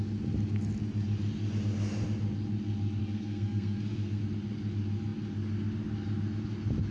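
Tractor engine running steadily at a constant speed, a low even hum.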